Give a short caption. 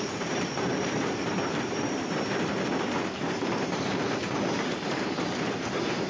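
Steady downpour of rain on leaves and a wet wooden deck: an even hiss made of countless small drop impacts.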